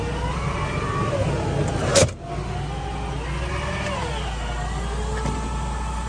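The Ram 5500's 6.4-litre gas V8 idling as a steady low hum, with a sharp knock about one and a half seconds in. An electric power-window motor whines through much of the rest, its pitch gliding and then holding steady.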